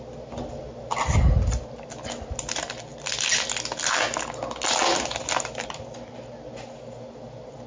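Foil Yu-Gi-Oh! booster pack wrapper being torn open, with several sharp rips and crinkles between about three and five seconds in. A thump comes shortly before.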